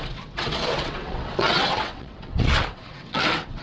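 A shovel scraping and scooping wet concrete mix on a concrete slab: several rough strokes with short pauses between them.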